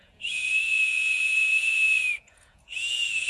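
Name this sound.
whistling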